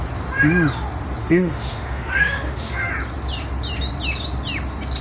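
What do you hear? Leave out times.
Birds chirping repeatedly in quick, high notes.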